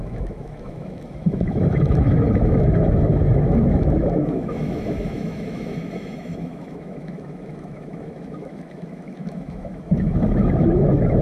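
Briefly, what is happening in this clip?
Scuba diver breathing through a regulator underwater.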